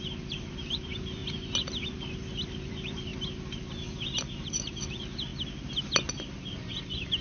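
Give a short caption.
Many baby chicks peeping, short high chirps overlapping one another without a break. A few sharp clicks cut in.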